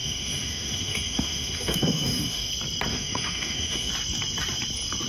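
Crickets chirring steadily in several high-pitched bands at night, with a few soft clicks and knocks, the sharpest about two and a half seconds in.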